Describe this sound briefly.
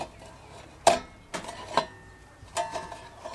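Metal clicks, clinks and scrapes from a rusty Dietz kerosene lantern being handled as its wick burner is worked loose and lifted from the fount.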